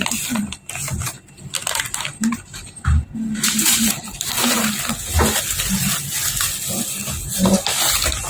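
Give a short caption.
Cardboard, paper and bubble-wrap packaging being torn open and unwrapped by hand: irregular rustling, crinkling and tearing with scattered sharp handling clicks and knocks.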